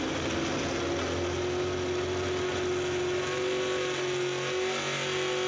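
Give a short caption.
Pickup truck's pulling engine held at high revs under heavy load as it drags a weight-transfer sled, the pitch climbing slowly and staying high.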